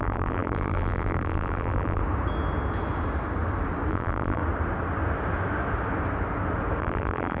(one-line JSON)
{"title": "Ostviertel, Essen, Deutschland - essen, eiserne hand, wind chime", "date": "2014-04-16 16:50:00", "description": "Am Eingang zu einem Privathaus. Vorbeifahrender Verkehr. Der Klang eines Windspiels im milde, böigem Frühlingswind.\nAt the entrance to a private house. Passing Traffic. The sound of a windchime in the mild, breezy spring wind.\nProjekt - Stadtklang//: Hörorte - topographic field recordings and social ambiences", "latitude": "51.46", "longitude": "7.03", "altitude": "76", "timezone": "Europe/Berlin"}